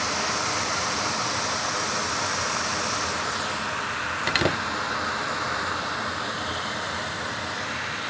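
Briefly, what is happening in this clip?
Steady fan hiss of a bench fume extractor.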